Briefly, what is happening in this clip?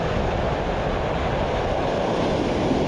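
Sea surf breaking and washing up a pebble beach.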